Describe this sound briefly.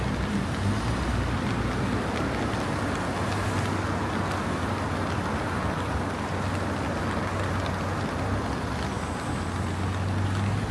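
City street ambience: a steady wash of noise with a low rumble of road traffic that swells a few times.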